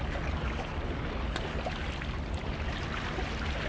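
Wind noise on the microphone over small waves lapping and splashing against the shoreline rocks, with scattered little water slaps.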